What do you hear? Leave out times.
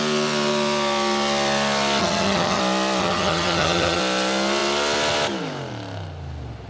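Pro Stock 4x4 pulling truck's carbureted big-block V8, on a single four-barrel carburetor, at full throttle dragging a weight-transfer sled.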